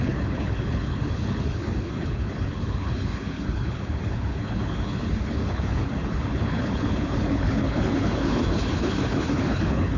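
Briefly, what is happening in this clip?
Freight train of empty intermodal well cars rolling past, a steady rumble of steel wheels on the rails.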